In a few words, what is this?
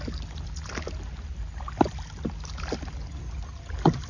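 rowboat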